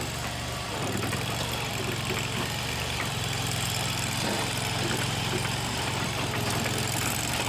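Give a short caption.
AGT LRT23 tracked mini skid steer's engine running steadily as the machine is operated, with a few sharp clanks.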